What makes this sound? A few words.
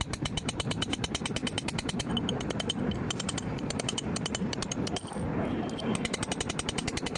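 mechanical clicking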